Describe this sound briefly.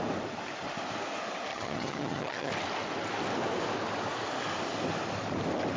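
Sea surf washing on the shore, swelling and easing, with wind buffeting the microphone.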